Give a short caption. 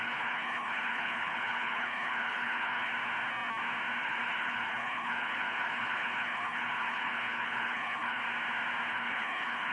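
2400-baud RTTY data signal from a balloon flight computer, heard as demodulated receiver audio: a steady, even rushing hiss.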